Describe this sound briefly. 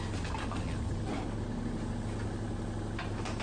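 Demolition excavator's diesel engine running steadily, with a few scattered knocks from the demolition work.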